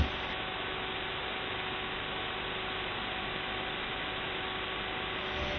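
Steady electrical hum with hiss, with a couple of faint clicks under half a second in.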